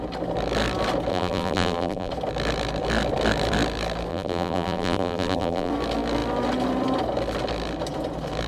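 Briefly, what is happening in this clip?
Honda CRX rally car's engine heard from inside the cabin at speed on a gravel stage, its pitch climbing and dropping as it changes gear, over steady road and gravel noise.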